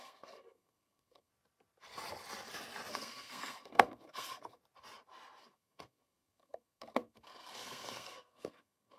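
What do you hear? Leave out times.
Clear plastic blister pack and cardboard backing card of a Hot Wheels monster truck toy being handled and turned over: irregular bursts of crinkling and scraping.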